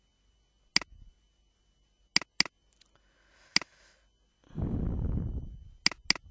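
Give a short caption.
Computer mouse button clicking.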